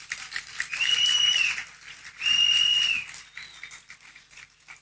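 Crowd applauding, with two long, shrill whistles from the crowd, about one and two and a half seconds in; the clapping dies away near the end.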